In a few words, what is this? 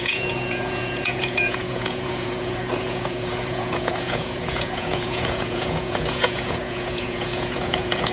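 pizza cutter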